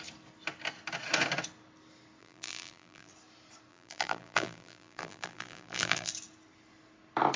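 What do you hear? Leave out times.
A screwdriver backs small screws out of a steel chassis shield, with irregular metallic clicks, scrapes and clatters as the screws come loose and are set down.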